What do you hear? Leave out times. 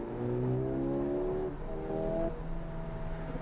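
Mercedes-AMG CLA 35's 2.0-litre turbocharged four-cylinder engine and exhaust heard from inside the cabin.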